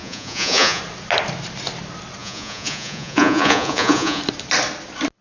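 Biscuits snapped by hand and dropped into a steel mixer-grinder jar, then the jar handled over the grinder base: a scatter of separate cracks and metallic clinks.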